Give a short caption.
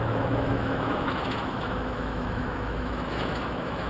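A motor vehicle passing close by.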